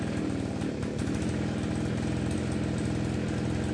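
Two-stroke engine of a Shingu KB3220 brush cutter running at a steady speed.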